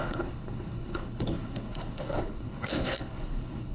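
Small metal clicks and taps of a screwdriver working against the steel Leibniz-wheel axle assembly of a 1920s Monroe Model K mechanical calculator, prying the side still caught in its clip. Two sharper clicks stand out, one about three seconds in and one near the end.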